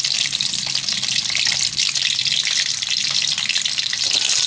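Peeled boiled eggs frying in hot oil in a metal pan, with a steady sizzle full of fine crackles.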